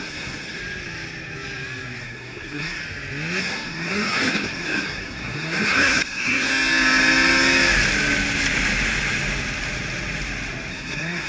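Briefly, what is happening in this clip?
2002 Blade Striker 600 race snowmobile's engine revving up and down as the throttle is worked through the turns.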